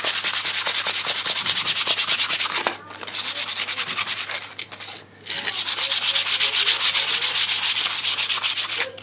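Sandpaper rubbed by hand in rapid back-and-forth strokes along the edge of a weathered hardwood board, smoothing off splinters. It comes in three spells with short breaks, the middle one quieter. There is a sharp knock near the end.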